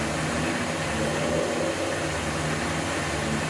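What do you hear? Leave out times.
Belt grinder running with a forged dagger guard pressed against the abrasive belt: a loud, steady grinding hiss.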